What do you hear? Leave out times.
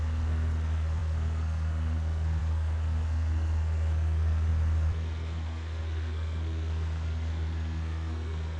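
Electric stand fans running, heard one after another.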